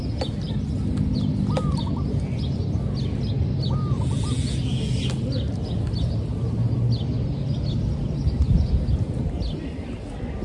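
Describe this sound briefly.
Birds chirping outdoors in many short, repeated calls over a steady low rumble.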